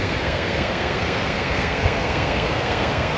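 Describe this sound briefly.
The River Wharfe in spate, running high and fast over rapids: a steady rush of water.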